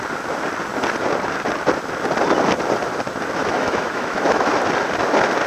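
Wind buffeting a bike-mounted action camera's microphone at racing speed, with a steady rush of tyre and road noise and a few sharp crackles.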